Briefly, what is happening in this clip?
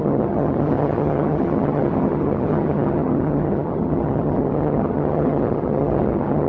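Steady rush of airflow over the microphone of a camera mounted on a hang glider in flight, an even, unbroken wind noise.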